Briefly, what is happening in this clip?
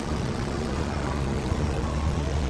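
Rain falling on an umbrella, with a steady low rumble of city street traffic underneath.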